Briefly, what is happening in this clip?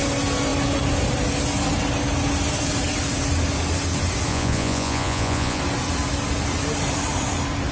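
CF SC4X4 CNC mortiser and tenoner running: a steady machine noise with a low rumble and a faint, even hum underneath.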